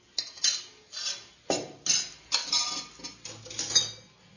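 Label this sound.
cookware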